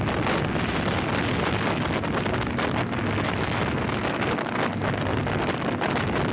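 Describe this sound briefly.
Wind rushing over the microphone of a moving motorcycle, with the engine running steadily underneath at cruising speed.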